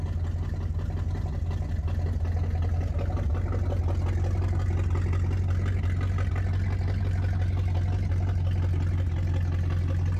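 A 1979 Chevrolet Monte Carlo's engine idling steadily on its own just after a cold start.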